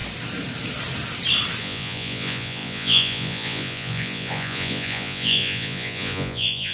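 Water running steadily from a kitchen tap, shut off near the end. A few short high chirps sound over it every couple of seconds.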